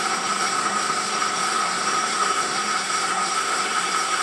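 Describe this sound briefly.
Cordless heat gun running steadily.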